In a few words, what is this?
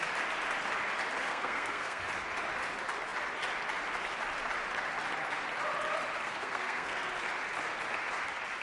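applause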